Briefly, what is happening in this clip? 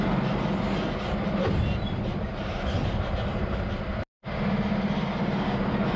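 Log truck's diesel engine and road noise running steadily as the truck rolls off the scale onto a gravel road, heard from outside the cab.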